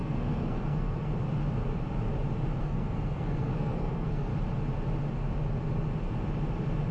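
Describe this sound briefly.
Diesel engine of a farm harvest machine, combine or grain-cart tractor, running steadily under load, with a constant low hum.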